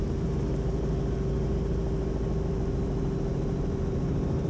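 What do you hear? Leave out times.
Helicopter in flight: steady rotor and turbine noise with a constant hum, holding an even level throughout.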